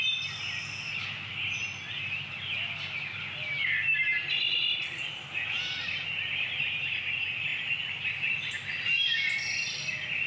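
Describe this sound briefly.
Nature ambience: a dense chorus of many birds chirping and whistling.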